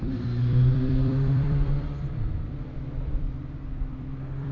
At the street. Two motorbikes and a car passing by.
Clervaux, Weizerstrooss, Verkehr
An der Straße. Zwei Motorräder und ein Auto fahren vorbei.
Clervaux, Weizerstrooss, trafic
Sur la route. Deux motos et une voiture qui passent.
Project - Klangraum Our - topographic field recordings, sound objects and social ambiences
Luxembourg, 2 August 2011